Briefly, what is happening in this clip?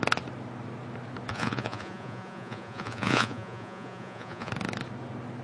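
A hand tapping and handling an object held close to the microphone.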